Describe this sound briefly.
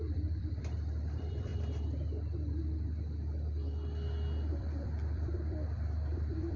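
Domestic pigeons cooing, their wavering low calls repeating over a loud, steady low rumble.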